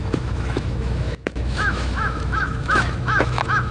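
A bird calling six times in quick succession, short arched calls about two fifths of a second apart, over faint outdoor background, with a sharp click about one and a half seconds in.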